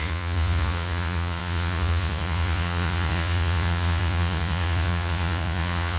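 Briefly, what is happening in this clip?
Jaguar E-Type's twin-cam straight-six engine with triple SU carburettors starting.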